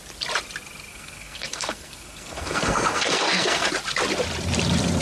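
Water sloshing and splashing as people wade waist-deep through a swamp, growing louder about two and a half seconds in. A few short chirping calls of night creatures sound in the first two seconds.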